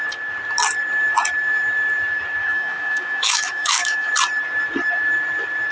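Crisp papad being bitten and crunched in the mouth: five short, sharp crunches, the two in the middle loudest. A steady high, thin whine runs underneath.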